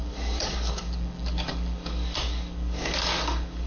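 Several light clicks and taps of small parts being handled by hand as a screw is worked into the metal-shielded housing of a Coleco Adam Data Drive, with a short scrape a little after three seconds in. A faint steady low hum runs underneath.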